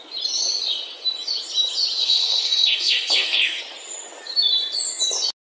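Birdsong: many overlapping high chirps and short falling calls. It starts just after the start and cuts off suddenly near the end.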